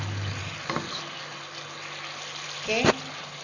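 Fish in chilli sambal sizzling in a pan over low heat, a soft steady hiss. A light click comes about a second in, and a sharp knock, the loudest sound, comes about three seconds in.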